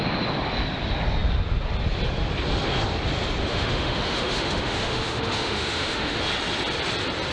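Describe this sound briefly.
Airbus A400M Atlas's four turboprop engines, with their eight-bladed propellers, running loudly as the aircraft flies low with gear down.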